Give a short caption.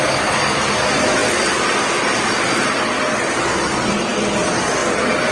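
Dyson Ball Animal 2 upright vacuum cleaner running steadily as it is pushed over a wooden floor, an even motor and suction noise with a faint steady whine.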